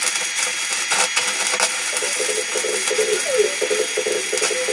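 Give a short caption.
Stick arc welding on steel: the electrode's arc crackling and sizzling steadily, with scattered sharp pops.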